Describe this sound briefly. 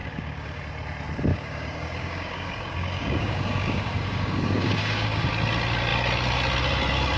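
Yanmar AW82V combine harvester's diesel engine running, its note rising and falling several times as it works under load with a heavy pile of rice sacks, with a few sharp knocks along the way.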